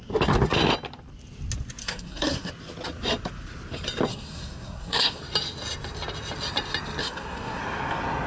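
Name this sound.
metal parts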